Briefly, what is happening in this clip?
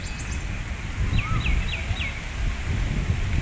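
Wild birds calling outdoors.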